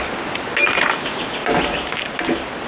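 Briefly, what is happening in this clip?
Replica medieval axe chopping into timber, hewing a tenon.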